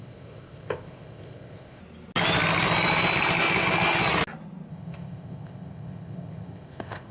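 Electric hand mixer whipping cream in a stainless steel bowl, running for about two seconds and cutting off abruptly. Two light knocks come before it.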